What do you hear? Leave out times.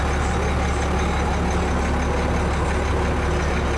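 2001 International 4700 truck's engine idling steadily.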